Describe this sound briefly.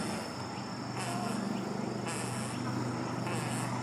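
A steady low mechanical hum, like a distant engine, with short high hissy rustles coming and going on top.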